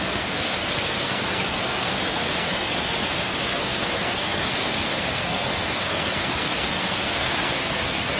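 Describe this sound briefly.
Water pouring over the low stepped stone weirs of a city stream: a steady, even rush of falling water that does not change.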